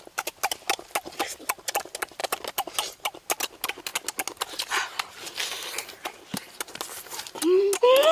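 Close-up wet eating sounds: rapid clicks of chewing and lip smacking on grilled fish and guava. About seven seconds in, a person lets out a long, loud, high-pitched vocal cry that rises and then falls.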